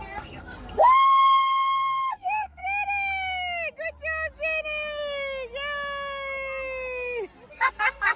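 A high-pitched voice screaming: one long, steady shriek about a second in, then several drawn-out notes that slide downward, broken by short gaps.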